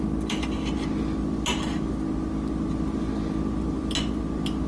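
Knife and fork clicking against a plate while cutting a slice of fried calf liver: about five short, sharp clicks, the loudest about one and a half seconds in, over a faint steady hum.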